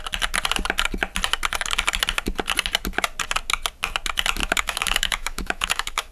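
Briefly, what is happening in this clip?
Continuous typing on a Red Square Keyrox Classic TKL v2 mechanical keyboard with Gateron Red linear switches, PBT doubleshot keycaps and lubed plate-mount stabilizers: a dense run of keystroke clacks.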